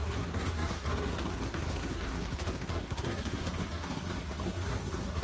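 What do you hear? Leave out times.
A loud engine running steadily at an even speed, with no rise or fall in pitch.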